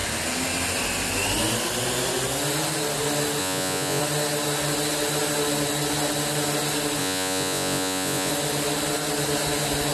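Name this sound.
quadcopter motors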